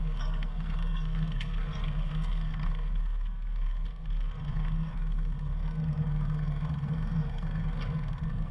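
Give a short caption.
Steady low wind rumble on a bicycle-mounted action camera's microphone while riding along a road, with traffic noise mixed in.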